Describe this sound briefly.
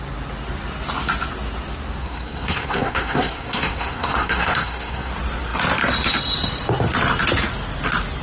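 Small plastic balls rolling and clattering down the tiers of a plastic spiral ball-drop ramp toy, with irregular clicks and knocks as they drop from level to level.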